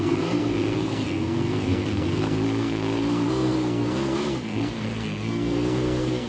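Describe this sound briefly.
Motorcycle engines running and revving, their pitch rising and falling with the throttle.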